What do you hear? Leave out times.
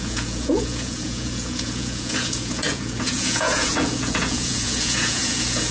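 Shrimp sizzling in a thin film of butter and grapeseed oil in a nonstick skillet, with a few sharp clicks of a fork against the pan as they are turned.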